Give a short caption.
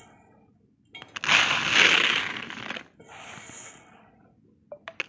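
Dry raw rice grains stirred and raked by hand in a plastic basket, giving a crunchy, gritty rustle.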